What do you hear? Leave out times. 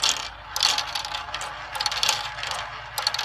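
Many small plastic balls clattering and clicking as they roll down a plastic toy marble run, through its funnel, spiral bowl and track pieces. The clicking is dense and continuous.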